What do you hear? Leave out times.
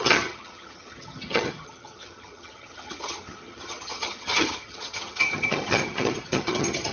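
Kitchen clatter.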